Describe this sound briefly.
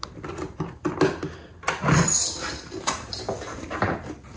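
Hard plastic tool cases being handled: a small plastic organizer box is lifted off a stacked case and set down, with scattered knocks, clicks and clatter.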